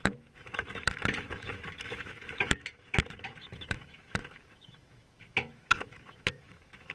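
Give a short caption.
Five-day-old chicks pecking at a GoPro camera, a rapid, irregular run of sharp taps right on the camera, with chicks peeping around it.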